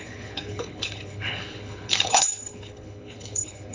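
Steel tools and parts clinking and knocking against each other in a few separate metallic strikes with a short ringing after them, the loudest just after two seconds in.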